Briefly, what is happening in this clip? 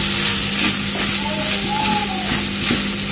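A wooden spatula stirs and scrapes beef botti (tripe) fry around a metal pan while it sizzles gently over the heat.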